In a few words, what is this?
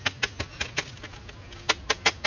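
tapping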